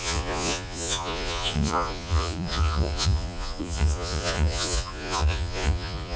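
Close-miked eating sounds: chewing and hands picking food from plates and a salad bowl, with small clicks. From about one and a half seconds in, soft low knocks come roughly every half second.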